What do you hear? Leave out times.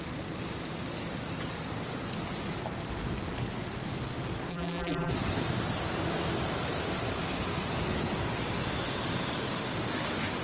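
Road traffic noise heard from a moving bicycle.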